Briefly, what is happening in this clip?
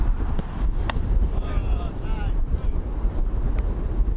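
Strong wind buffeting the microphone with a steady low rumble. A few sharp knocks of a football being struck or caught cut through it.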